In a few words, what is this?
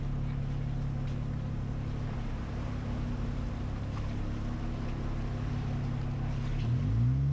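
car engine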